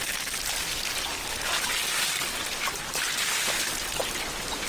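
Water being poured and splashed over the body of a large hanging stingray as it is washed, running off and splattering onto the ground in three or so louder surges.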